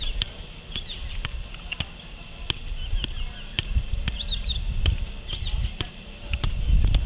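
Soccer ball being juggled on the feet: a soft kick about every half second, with small birds chirping in the background. A low rumble underneath grows louder near the end.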